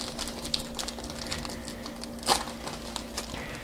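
Foil wrapper of a 2014-15 Panini Totally Certified basketball card pack crinkling and crackling as fingers tear it open along the top seam, with a louder crackle about two and a half seconds in.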